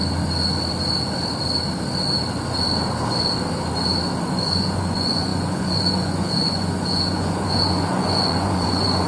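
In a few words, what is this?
cricket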